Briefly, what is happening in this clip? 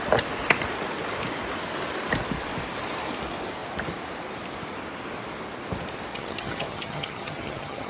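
Steady rush of a creek flowing over a rocky streambed.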